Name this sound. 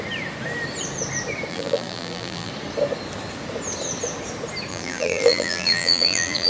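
bird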